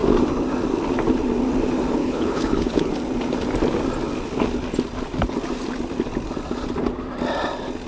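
Electric mountain bike rolling down a rough, rocky trail: a steady rumble of tyres and frame, with several sharp knocks as it goes over rocks.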